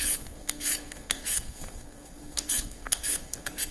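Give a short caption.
Hand vegetable peeler scraping the skin off a russet potato.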